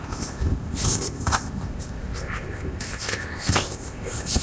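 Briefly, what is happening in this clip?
Handling noise from a phone that is covered or pocketed: irregular rustles, scrapes and sharp clicks of the phone rubbing against clothing.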